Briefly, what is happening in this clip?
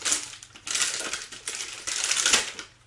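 Foil wrapper of a Panini Mosaic football trading-card pack crinkling as it is handled, in a string of short, irregular rustles.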